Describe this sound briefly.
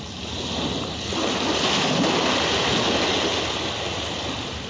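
Ocean waves surging in and washing back.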